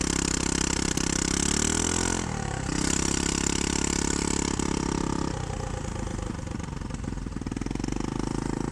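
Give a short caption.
GY6 150cc four-stroke single in a Honda Ruckus scooter, through a straight-pipe exhaust, idling with a fast pulsing beat and a couple of sharp clicks.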